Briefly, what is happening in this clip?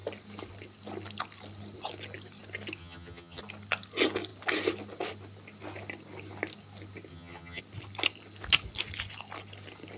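Close-miked chewing and biting of beef offal and bread, with wet mouth smacks and scattered clicks, and a spoon scraping the plate. A steady low hum runs underneath.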